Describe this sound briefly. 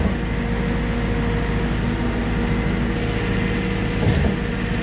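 Trailer concrete pump running steadily, its engine humming.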